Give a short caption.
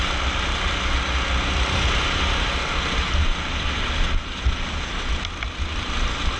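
Off-road go-kart's small engine, driving through a torque converter, running at speed with a dense, steady noise.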